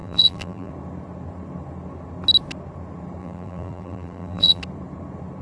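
A camera beeping and clicking its shutter three times, about two seconds apart. Each time a short high beep is followed by a crisp shutter click, over a faint steady hum.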